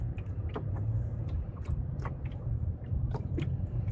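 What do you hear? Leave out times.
Water lapping and splashing against the hull of a small sailboat under way: many small irregular slaps and drips over a low steady rumble.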